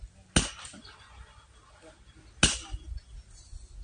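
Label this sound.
knock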